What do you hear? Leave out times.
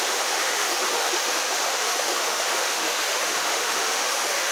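Fast-flowing mountain stream running over rocks and small cascades, a steady even rush of water.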